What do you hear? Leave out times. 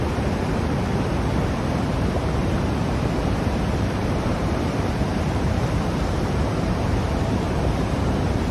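Steady rushing of a large river waterfall and its rapids, a mass of water pouring over rock ledges.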